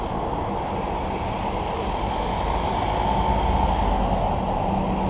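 Steady low rumble of wind on the camera microphone mixed with road traffic noise.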